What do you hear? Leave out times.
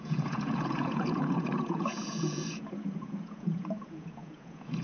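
Scuba diver breathing through a regulator underwater.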